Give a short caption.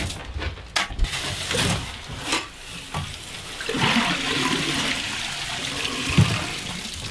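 Ice auger churning up water and slush through a hole in the ice, splashing into a bucket set over the hole.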